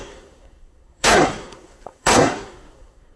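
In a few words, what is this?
pistol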